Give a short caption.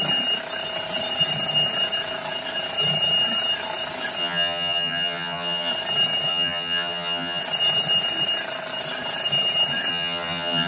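A vintage tin wind-up merry-go-round toy, about 1956, running on its wound clockwork spring motor: a steady clockwork whirring with a soft, regular low clatter as the carousel turns.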